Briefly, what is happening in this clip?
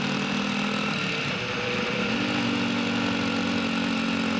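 Motorcycle engine heard on board while riding a track, rising and falling in pitch as the bike speeds up and slows through the corners, over a steady rush of wind.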